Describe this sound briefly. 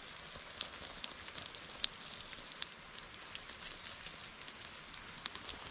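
Steady rain hiss with a wood fire crackling in small scattered pops.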